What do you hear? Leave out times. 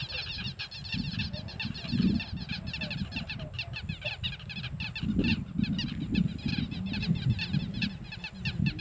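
Dense chorus of wild animals calling in rapid, repeated pulses.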